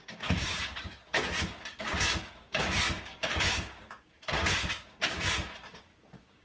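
Pit bike's kick-starter worked about seven times in quick succession, each kick turning the engine over without it catching into a steady run. The bike is fire-damaged and is being tried for the first time.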